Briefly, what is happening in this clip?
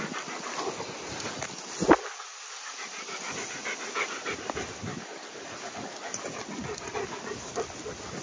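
Dogs panting close by during a walk, a steady rhythmic huffing.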